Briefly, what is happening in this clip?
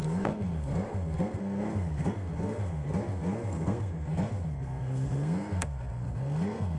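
Snowmobile engine being throttled on and off over and over.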